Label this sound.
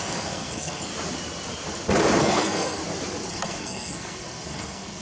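thump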